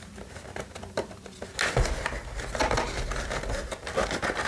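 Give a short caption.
Cardboard Yu-Gi-Oh! Duel Overload box being opened by hand: its flaps are pried apart and the card stock rubs and scrapes.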